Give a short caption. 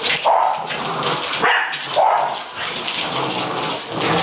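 English bulldog puppies barking over and over in rough play, short barks coming singly and in quick runs.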